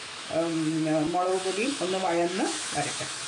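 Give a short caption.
Onion-tomato masala sizzling in a nonstick frying pan as it is stirred with a spatula. A woman talks over it for most of the time.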